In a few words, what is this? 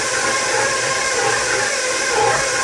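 stand mixer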